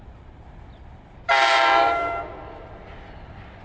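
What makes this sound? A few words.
train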